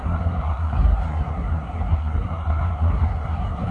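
Coast tram running along its track at speed, heard from inside at the front: a steady low rumble of wheels on rail and running gear.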